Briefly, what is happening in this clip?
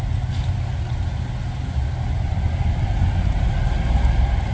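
Diesel locomotive engine running steadily at low throttle while moving slowly, shoving a single empty freight car; a continuous low rumble.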